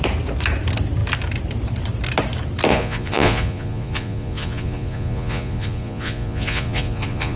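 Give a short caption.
Scattered metallic clicks and clinks of hand tools working the oil filter housing's bolts on a BMW N55 engine.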